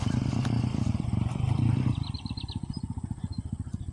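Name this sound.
engine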